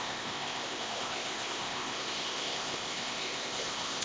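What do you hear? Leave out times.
Steady rushing noise from the cooling fans on an open overclocking test bench, with a faint steady hum, unchanging throughout.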